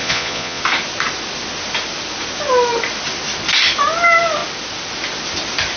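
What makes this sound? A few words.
cat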